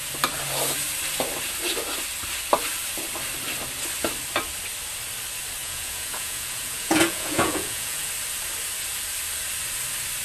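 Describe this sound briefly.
Ground chilli-and-tomato spice paste sizzling in an aluminium wok while a metal spatula stirs and scrapes it.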